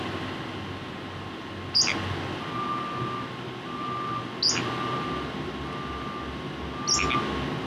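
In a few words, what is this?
parrotlet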